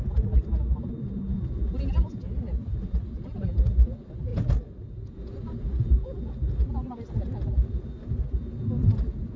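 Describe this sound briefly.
Road noise inside a moving car's cabin: a continuous low rumble of engine and tyres.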